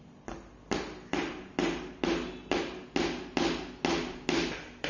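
Claw hammer driving a nail into a small wooden block: about a dozen steady, evenly spaced blows, a little over two a second, starting about half a second in.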